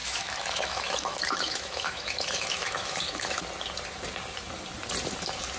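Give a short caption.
Raw plantain pieces deep-frying in hot coconut oil in an iron kadai: a dense sizzle full of crackling pops as the pieces hit the oil.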